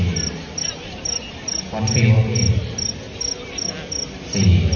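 A cricket chirping steadily: short, high chirps at one pitch, evenly spaced at about two and a half a second. Faint voices sound in the background.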